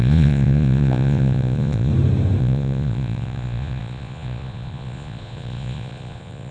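Airbus A320neo's Pratt & Whitney PW1100G geared turbofan engines passing overhead as a low, steady rumble that fades steadily as the jet moves away.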